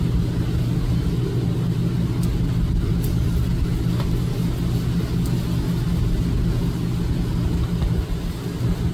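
Steady low rumble with a droning hum, like a motor running, with a few faint ticks over it.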